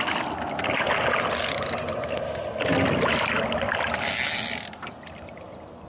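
Hooked northern pike thrashing and splashing at the water's surface, with scattered sharp clicks; the splashing comes in surges and stops about four and a half seconds in.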